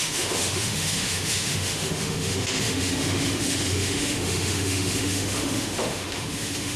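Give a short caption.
Whiteboard eraser wiping marker ink off a whiteboard in rapid back-and-forth strokes, a steady scrubbing hiss.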